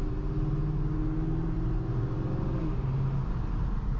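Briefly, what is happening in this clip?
Dodge Charger R/T's 5.7-litre Hemi V8 running through its modified exhaust while cruising, heard from inside the cabin as a steady drone.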